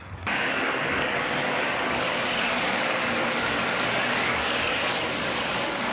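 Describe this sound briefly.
Electric tram running past close by.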